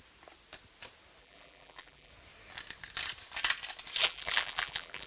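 Trading cards being handled and flipped through by hand: faint, scattered papery flicks, then a quick run of card-on-card slides and crinkles in the second half.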